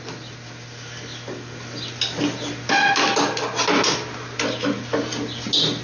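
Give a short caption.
Irregular metallic clinks and clanks of hand tools and metal parts as a pulley and washer are fitted and bolted into a riding lawn mower, over a steady low hum.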